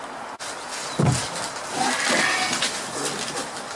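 Broken, rotten pieces of a wooden boat's sawn floor timber being handled and set down: one wooden knock about a second in, then scraping and rustling of wood against wood.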